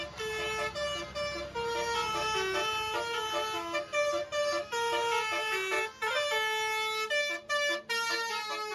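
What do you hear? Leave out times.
Basuri telolet bus horns playing a stepped multi-note tune, several horn tones sounding together, loud.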